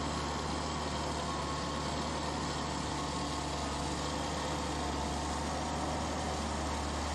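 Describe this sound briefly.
Engine of a tracked MeriTractor Suocco S500 running steadily under load as it pulls a MeriPeat RT-600 T rotary leveller through peat soil, with a steady hum over the low drone.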